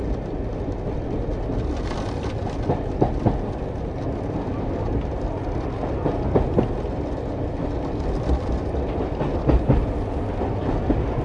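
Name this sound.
train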